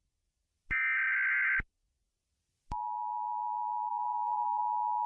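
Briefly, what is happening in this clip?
Emergency Alert System tones.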